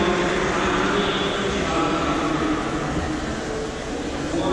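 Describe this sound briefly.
Echoing indoor swimming-pool hall.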